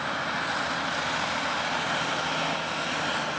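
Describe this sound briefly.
Heavy Kenworth K200 road trains hauling oversize loads drive close past, their diesel engines droning with loud tyre and road noise.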